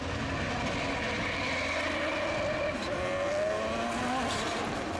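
Turbocharged 1,155 cc engine of a 400 hp Citroën Saxo hill-climb race car running hard on a run. Its note rises for a second or so near the middle, with a couple of short sharp cracks.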